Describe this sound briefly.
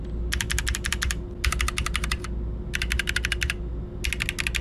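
Keystrokes on a mechanical keyboard in a switch sound test, cycling through switch types that include Kailh Green clicky switches and Kailh Box Brown tactile switches.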